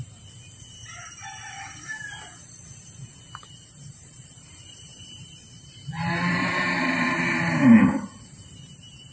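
A farm animal calls once, a loud call of about two seconds that drops in pitch at its end, with a fainter call about a second in.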